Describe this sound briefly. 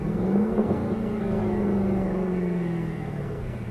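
Lexus LS430's 4.3-litre 3UZ-FE V8 accelerating hard through its aftermarket exhaust with electric cutout, its pitch climbing and dropping back at each upshift.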